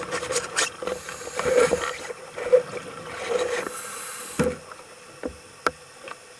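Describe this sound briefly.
Underwater sound.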